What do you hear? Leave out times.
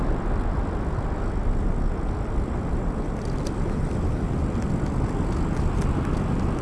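Steady wind rushing over the microphone of a rider moving along on an e-bike, heaviest in the low end.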